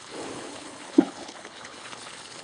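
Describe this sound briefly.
A wet seine net being handled while fish are picked out of it on dry grass: scattered light patters and clicks.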